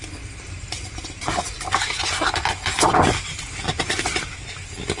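Paper rustling as the large glossy pages of a vinyl record's booklet are handled and turned, with a cluster of louder rustles about one to three seconds in.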